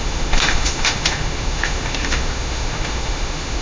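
Small, sharp, irregular clicks and ticks from a Penn Spinfisher 704Z spinning reel as its handle is twisted and unscrewed from the reel body.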